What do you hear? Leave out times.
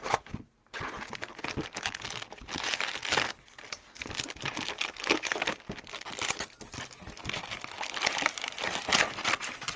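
Foil-wrapped trading card packs crinkling and rustling as they are handled and pulled from a cardboard hobby box, with sharp taps and scrapes of cardboard.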